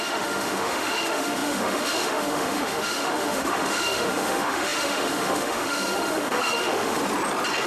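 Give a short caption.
Ledinek Stratoplan 4VA calibration planer running with timber boards feeding through: a steady machine noise with a high whine and irregular clacking and knocks from the boards on the feed.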